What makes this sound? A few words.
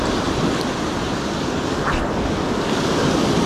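ocean surf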